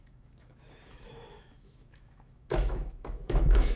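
A quiet stretch, then about two-thirds of the way in a man starts coughing hard in several loud, rough bursts after a bong hit.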